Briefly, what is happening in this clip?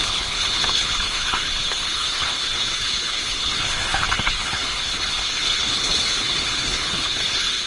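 Sea surf washing and breaking over shoreline rocks: a steady hiss of water that swells and eases.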